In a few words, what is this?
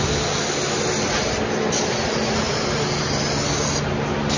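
spray can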